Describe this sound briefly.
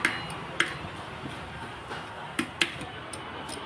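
Hand tools clinking on a motorcycle engine's crankcase while a bolt is turned with a socket on an extension: sharp, irregular metal clinks, often in pairs.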